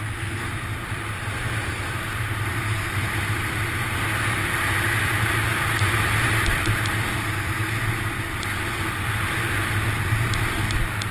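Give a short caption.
Wind rushing over a helmet-mounted camera, mixed with the hiss and scrape of snow sliding underfoot on a downhill run.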